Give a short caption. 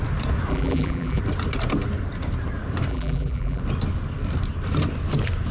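Scattered light clicks and small rattles of wires and metal parts being handled and fitted by hand, over a low steady hum.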